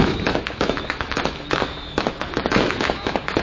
白西里, Tongxiao Township - walking in the Street
Traditional temple fair, Fireworks and firecrackers sound